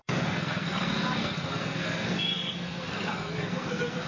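Loud street ambience that starts suddenly after a brief gap: a dense din of many overlapping voices with traffic noise underneath.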